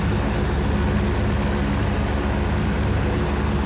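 AgustaWestland AW109 helicopter's turbine engines and main rotor running steadily on the ground at idle, loud and unchanging.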